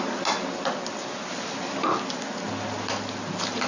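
Red slime being kneaded and squeezed by hand, giving a string of short, irregular sticky clicks and pops.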